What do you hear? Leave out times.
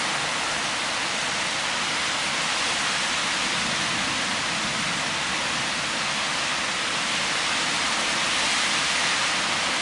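Heavy rain pouring down steadily in a thunderstorm.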